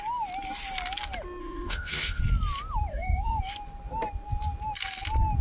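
Minelab GPX 6000 metal detector's threshold tone humming and wavering in pitch, briefly changing to higher steady tones. Dirt and small stones scrape and rattle in a plastic scoop, loudest about five seconds in.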